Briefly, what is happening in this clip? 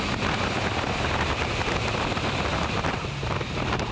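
Škoda Fabia's 1.4-litre 16-valve four-cylinder engine at speed, with heavy wind rush on the bonnet-mounted microphone.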